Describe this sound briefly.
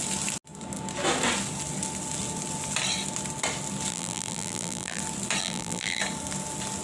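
Fried rice sizzling in oil in a stainless-steel frying pan while a metal spoon stirs it, with frequent scrapes and clinks of the spoon against the pan.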